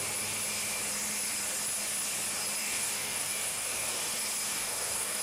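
HAL Light Combat Helicopter's turboshaft engines running with the rotor turning: a loud, steady turbine whine with high whistling tones over a rushing noise.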